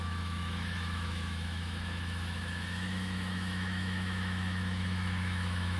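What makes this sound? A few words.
bulldozer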